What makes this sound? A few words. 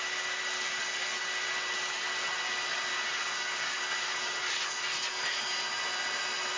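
vacuum cleaner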